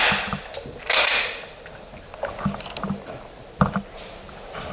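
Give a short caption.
Footsteps and kit rustling on a gritty, debris-strewn floor, in irregular scuffs and knocks.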